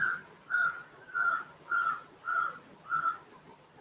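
A bird calling faintly in the background: a short whistled note of steady pitch repeated six times, evenly, about every half second.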